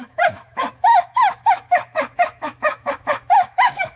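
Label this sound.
dog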